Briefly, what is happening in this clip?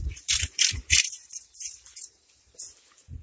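Cats crunching and chewing small puffed snack balls, a dense, irregular run of crisp cracks and crunches.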